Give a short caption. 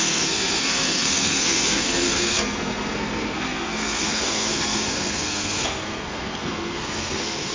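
Heavy rain hissing steadily on a wet road, with truck engines running low underneath.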